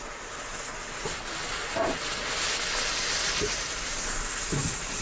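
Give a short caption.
Large flash-powder firecracker (Polenböller) going off.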